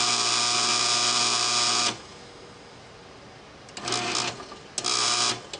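LiftMaster garage door opener's motor running unloaded with a steady hum on the door-up command, stopping abruptly about two seconds in. Near the end it starts twice more, each time for about half a second.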